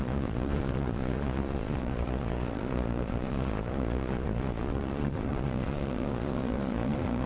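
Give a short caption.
Speedboat running at speed over open sea: a steady engine drone mixed with wind on the microphone and the rush of spray off the hull.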